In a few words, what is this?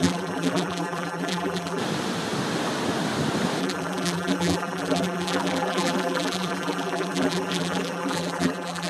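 mudslide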